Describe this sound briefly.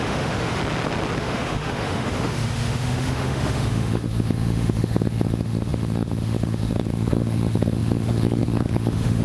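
A hexacopter drone's motors and propellers running with a steady hum and a faint high whine.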